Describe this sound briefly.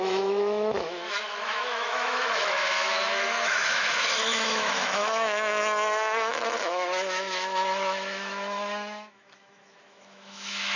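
Ford Fiesta R5 rally car's engine driven hard through the gears.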